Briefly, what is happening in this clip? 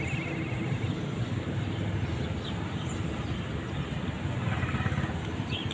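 Steady low rumble of traffic.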